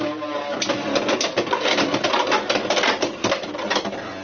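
Beyblade X tops spinning in a plastic stadium, clattering against each other and the stadium with a dense run of rapid clicks and knocks and a faint spinning whine. Driger Slash is spinning off-balance, which the tester points to as its imbalance.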